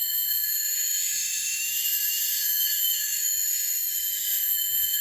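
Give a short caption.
Steady, high-pitched insect chorus of several shrill tones, held without a break.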